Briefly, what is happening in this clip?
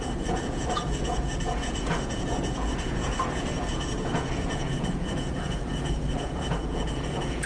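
A steel blade being sharpened on a wet whetstone: steady gritty rubbing as it is pushed back and forth across the stone under fingertip pressure.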